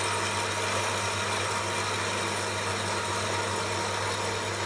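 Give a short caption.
Metal-cutting band saw with its electric motor running with a steady hum.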